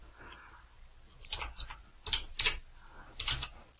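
Computer keyboard being typed on: a few faint, irregular keystrokes, most of them in the second half.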